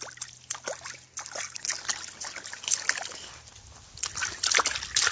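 Shallow water sloshing and splashing in a plastic wheelbarrow tray as a baby pats and paddles it with her hands: small, irregular splashes that grow busier and louder near the end.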